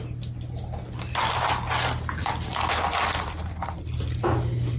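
Dry Cheez-It crackers crunching and rustling in bowls, in a quick run of crackly bursts starting about one and a half seconds in, with a few more near the end.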